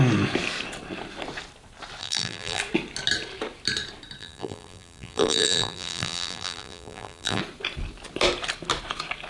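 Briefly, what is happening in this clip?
Close-up chewing and crunching of crisp pieces from a shawarma platter in tomato sauce, with many small wet mouth clicks and a fork clicking in the foil tray.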